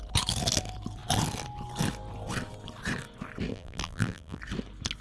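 Two people biting into and chewing hand-cooked root vegetable crisps, with irregular sharp crunches as the crisps break.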